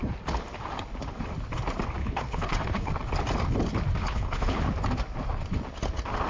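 Downhill mountain bike rolling fast over a rough trail: tyres on dirt and rock, with a dense, irregular clatter of knocks and rattles from the bike. It starts suddenly at the very beginning.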